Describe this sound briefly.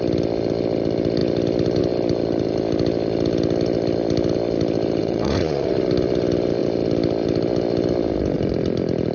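Two-stroke string trimmer engine running at a fast idle while its carburettor's low-speed screw is turned, with two short rises in revs.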